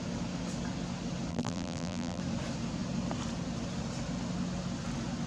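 Steady outdoor background hum with a few faint clicks, after a brief dropout at the very start.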